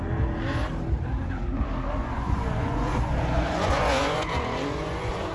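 Car drifting: the engine is held at high revs while the tyres squeal, the squeal wavering in pitch and loudest about four seconds in.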